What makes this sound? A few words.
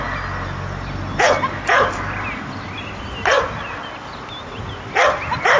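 dog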